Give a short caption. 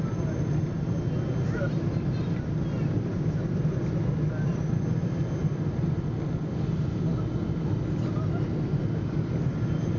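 Steady cabin noise of a Boeing 777 on approach, heard inside the cabin over the wing: its General Electric GE90-85B turbofan engines and the airflow make a constant low rumble, with faint steady high tones above it.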